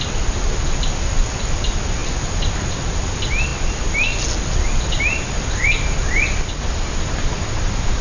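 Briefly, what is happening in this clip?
Outdoor ambience: a steady high-pitched insect drone.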